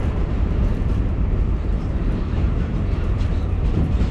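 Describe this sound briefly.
A 7 train's R188 subway car running along the elevated line, heard from inside the car: a steady low rumble.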